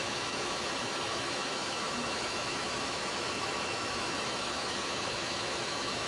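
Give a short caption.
Citizen Cincom M32 VIII Swiss-type CNC lathe running and cutting metal.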